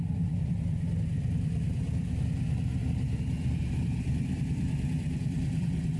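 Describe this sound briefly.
First-generation Chevrolet Camaro SS's V8 engine idling steadily and loudly.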